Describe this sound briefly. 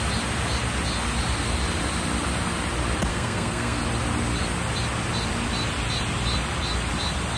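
Outdoor background hiss with insects chirping faintly in an even, rapid pulse.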